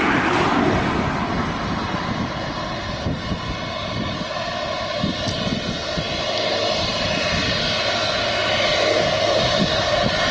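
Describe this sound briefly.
Tractor running under load while a front and side mower combination cuts grass: a steady engine drone mixed with the whir of the spinning mower, slowly growing louder as it approaches.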